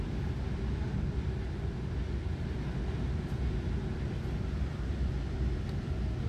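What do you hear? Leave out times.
Steady low rumble inside the passenger car of a Taiwan Railway EMU900 electric multiple unit moving out of the station.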